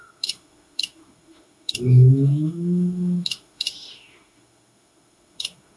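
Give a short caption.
Computer mouse clicking.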